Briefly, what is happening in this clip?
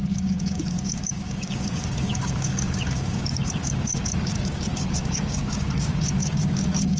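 Crickets chirping in rapid trains of high-pitched pulses, over a steady low hum, with a couple of short louder ticks.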